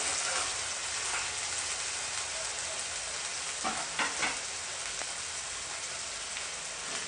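Prawn and green mango curry sizzling in a non-stick kadai as it is stirred with a spatula, a steady hiss with a couple of short scrapes about halfway through.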